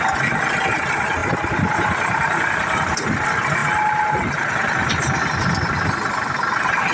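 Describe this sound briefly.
Sonalika DI 745 III tractor's diesel engine running loud and steady as the tractor drives, heard close to its upright exhaust.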